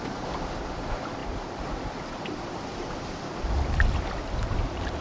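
Water lapping and splashing at the side of a small boat where a wels catfish is held at the surface for release. Wind rumbles on the microphone, growing stronger about two-thirds of the way through.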